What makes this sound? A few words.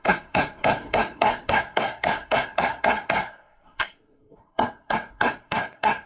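hammer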